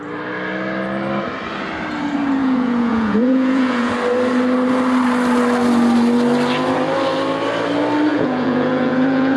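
Audi R8 prototype's V10 engine on a circuit lap, the car approaching and passing. The engine note falls as it slows for the bend, then jumps up sharply with a downshift about three seconds in. It climbs steadily under acceleration, and a quick upshift near the end drops it suddenly.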